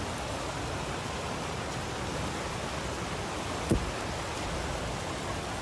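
Rushing mountain river water, a steady even rush, with one sharp click about three and a half seconds in.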